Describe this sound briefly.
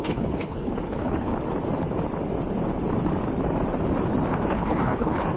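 Wind buffeting the microphone of an electric bike in motion, a steady rushing noise with tyre and drive rumble underneath.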